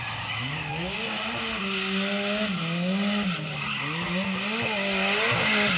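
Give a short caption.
Chevrolet Chevette drifting: its engine revs rise and fall over and over while the spinning rear tyres screech and skid on the asphalt.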